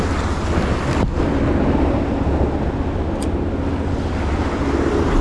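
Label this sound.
wind and surf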